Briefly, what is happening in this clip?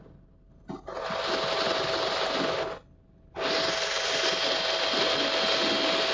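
Helicopter cabin noise in flight: engine and rotor running steadily with a constant whine.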